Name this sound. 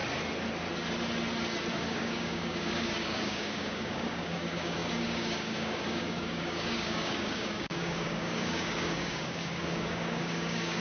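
log lathe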